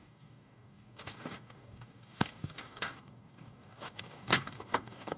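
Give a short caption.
Handling noise from the camera being set up.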